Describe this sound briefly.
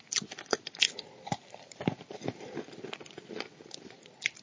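Close-up eating sounds: crumbly shortbread coated in chocolate spread being bitten, crunched and chewed, with many small crackles and clicks.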